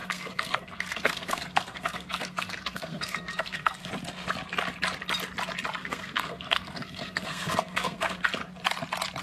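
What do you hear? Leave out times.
Dog eating water-soaked kibble from a bowl: a rapid, continuous run of wet crunching, chewing and lapping sounds.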